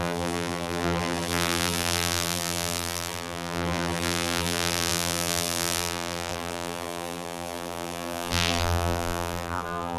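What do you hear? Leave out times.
Heavy surf breaking against a rocky shore.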